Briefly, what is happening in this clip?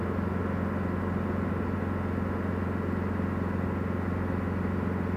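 Mercedes-Benz 240D (W115) with its 2.4-litre four-cylinder diesel running at a steady cruise, heard from inside the cabin. A constant low drone blends with tyre and road noise and does not change throughout.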